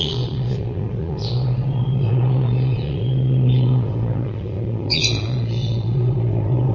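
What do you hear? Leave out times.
Songbirds chirping and trilling in short, repeated calls throughout, over a steady low hum that swells and eases.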